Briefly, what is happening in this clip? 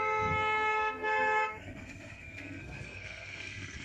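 Vehicle horn honking at one steady pitch: two short toots.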